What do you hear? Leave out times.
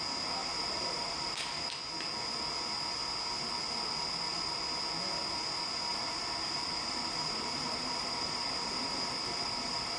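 Electric motor whine of a CNC wood lathe running, steady.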